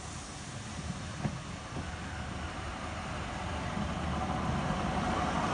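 Class 153 diesel railcar drawing into the station, its underfloor diesel engine and wheels on the rails growing steadily louder as it nears, with a single sharp knock about a second in.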